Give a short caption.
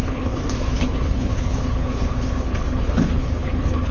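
Coach bus engine running steadily, heard from inside the passenger cabin as a low rumble with a constant hum, with occasional light clicks and knocks.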